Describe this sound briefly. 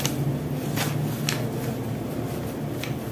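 Wax crayon rubbing and scratching on a paper colouring sheet on a table, in short, irregular strokes.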